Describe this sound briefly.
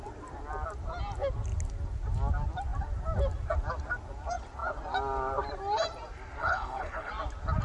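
A flock of Canada geese honking, with many short calls overlapping continuously over a low rumble.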